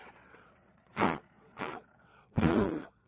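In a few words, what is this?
sneeze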